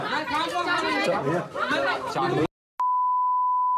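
Men's voices arguing. About two and a half seconds in, the audio cuts out completely, and a steady 1 kHz censor bleep starts soon after, masking abusive language in the quarrel.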